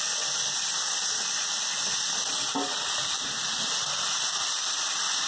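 Garlic, bay leaves, cloves and a cinnamon stick sizzling steadily in hot olive oil in a frying pan. The oil is hot enough that the garlic is already overcooking.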